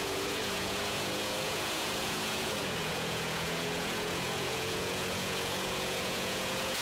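Mercedes E55 AMG's supercharged 5.4-litre V8 revving hard, its pitch rising and falling several times, very loud throughout, with a stronger hiss near the end.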